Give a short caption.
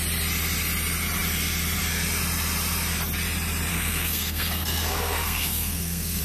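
Compressed-air blow gun hissing steadily as it blows dust out of a Doosan DX55W wheeled excavator's radiator, over the steady hum of an idling engine.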